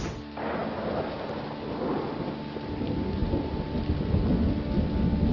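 Thunderstorm: heavy rain and rumbling thunder. A loud hissing crash cuts off sharply under half a second in, giving way to a lower, steadier rumble of rain with faint steady tones underneath.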